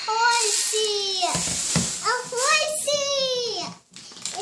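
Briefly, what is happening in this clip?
A toddler's voice making drawn-out, wordless excited sounds, several long sliding vowels with short breaks between them.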